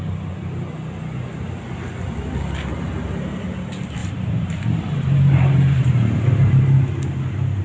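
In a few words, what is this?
engine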